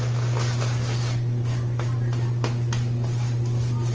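Vie-Long Lord Randal silvertip badger shaving brush working lather onto a face, a few faint soft strokes over a steady low hum.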